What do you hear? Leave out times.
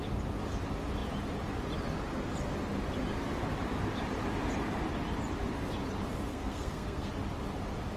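Steady outdoor background noise with a low rumble and faint, scattered high bird chirps.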